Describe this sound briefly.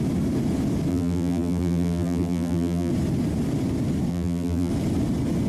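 Jet airliner's engines and wheels on the runway heard from inside the cabin: a steady, deep, unchanging roar.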